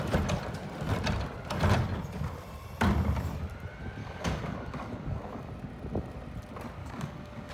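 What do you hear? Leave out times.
Mack LEU McNeilus front-loader garbage truck idling while a plastic wheeled trash cart is emptied by hand into its front-mounted carry can, with repeated thuds and bangs of the cart against the metal can.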